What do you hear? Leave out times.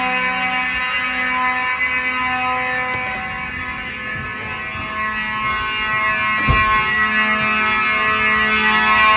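Simplex 2901-9838 fire alarm horns sounding steadily together in a building-wide alarm test.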